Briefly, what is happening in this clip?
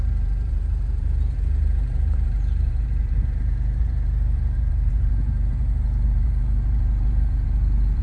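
A 2010 Mini John Cooper Works' turbocharged 1.6-litre four-cylinder idling steadily, still cold after a cold start.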